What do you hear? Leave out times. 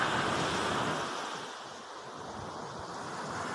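Sea waves breaking and washing up a sandy beach.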